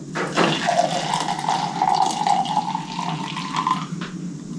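Hot water poured from a small camp cooking pot into a mug, the pitch of the pour rising steadily as the mug fills and stopping about four seconds in. A couple of light metal clinks from the pot at the start.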